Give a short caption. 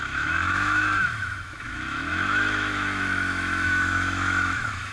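Suzuki ATV engine revving up and falling back again and again as the quad is ridden through mud, standing water and slushy snow, with the machine rattling and mud and slush spraying.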